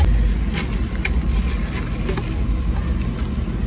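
Steady low rumble inside a car's cabin, with a few light clicks. Wind buffeting the microphone cuts off just after the start.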